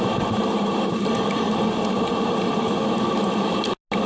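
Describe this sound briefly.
Muffled underwater noise heard through a camera's underwater housing: a steady watery hiss with a few sharp clicks.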